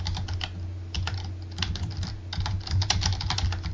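Typing on a computer keyboard: several quick runs of keystrokes with short pauses between them, over a low steady hum.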